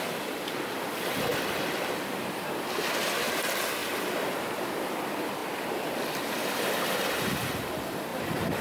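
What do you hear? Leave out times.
Small waves breaking and washing up a sandy beach.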